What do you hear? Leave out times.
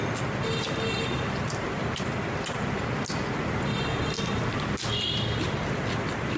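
A person eating rice and meat by hand: fingers squishing and mixing the rice on a plate and chewing, with scattered sharp little clicks over a steady low background hum.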